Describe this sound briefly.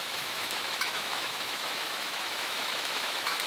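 Steady rain falling, a continuous hiss with scattered drop ticks.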